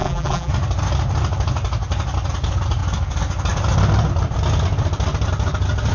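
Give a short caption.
Alcohol-burning Chevy 350 small-block V8 in a modified dirt stock car, running loud.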